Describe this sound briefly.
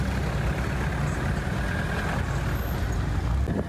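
Dense slow city traffic heard from a motorcycle riding through it: a steady low rumble of engines and road noise.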